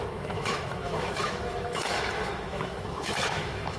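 Badminton rackets striking a shuttlecock in a fast rally, giving sharp cracks roughly every second. The loudest is a quick double crack a little over three seconds in.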